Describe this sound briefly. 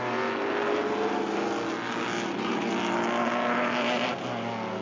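Cosworth GAA 3.4-litre DOHC V6 engines of Ford Capri RS 3100 Group 2 race cars going by one after another at racing speed.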